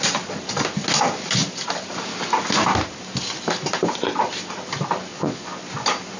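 A kitten's paws tapping and scuffling irregularly on a wooden floor as it plays, with sharper clicks about a second in and about three seconds in.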